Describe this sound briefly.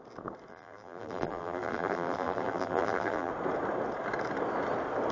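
Wind rushing over the microphone of a camera on a moving bicycle, mixed with tyre noise on the trail surface.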